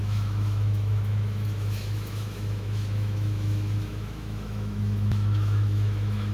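A steady low mechanical hum from a running motor or engine, with a single sharp click about five seconds in.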